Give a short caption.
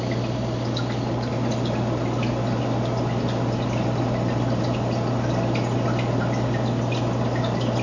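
Reef aquarium running: a low steady hum, like a pump's, under a wash of trickling water with many small scattered drips and pops.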